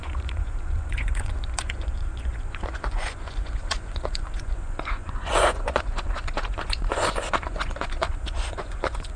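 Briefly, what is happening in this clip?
Close-miked eating: noodles sucked up from chopsticks and chewed, with short loud slurps at irregular intervals. A steady low hum runs underneath.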